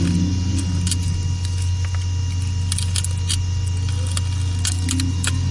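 Scattered light clicks and taps from screws and the plastic case of an HP DV6000 laptop being handled during reassembly, over a steady low hum.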